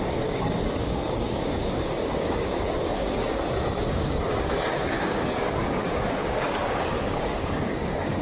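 Wind buffeting the microphone over the steady wash of surf on the beach, with a brief louder hiss between about four and a half and seven seconds in.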